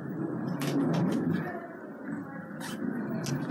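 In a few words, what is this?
electric roller shoes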